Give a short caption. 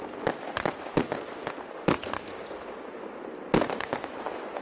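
Fireworks display.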